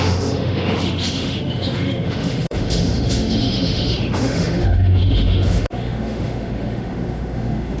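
Birds chirping and trilling in rapid repeated notes over a steady outdoor background hum, with a brief louder low rumble about five seconds in.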